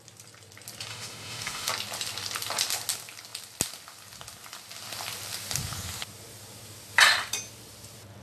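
Murukku deep-frying in hot oil: a sizzle full of small crackles that swells about two seconds in and dies down after about six seconds, with a brief louder hiss near the end.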